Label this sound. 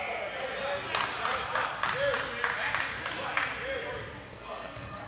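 buzzer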